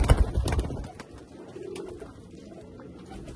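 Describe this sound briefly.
Domestic Malwai pigeons cooing steadily in a loft, a continuous overlapping low murmur.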